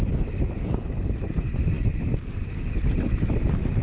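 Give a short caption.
Wind buffeting the microphone of a gimbal-mounted GoPro on a mountain bike descending a dirt trail at speed, over a steady rumble of tyres on loose ground, with the bike clattering and knocking on the rough surface.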